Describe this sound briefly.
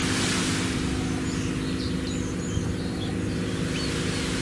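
Steady low hum of a moored destroyer's machinery, several pitched tones held together without change.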